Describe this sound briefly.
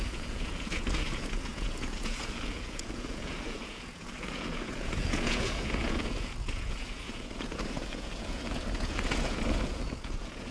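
Wind buffeting the microphone, rising and falling in uneven gusts, with a heavy low rumble.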